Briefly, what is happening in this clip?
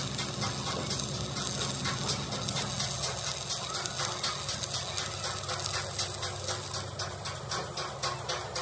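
Electric arc welding crackling steadily over a low machine hum.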